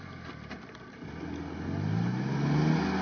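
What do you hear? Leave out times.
Willys jeep's four-cylinder engine pulling up a sandy slope in first gear.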